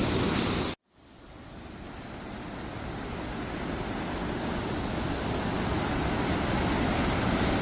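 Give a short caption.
Steady rush of fast-flowing water, like a mountain river or waterfall.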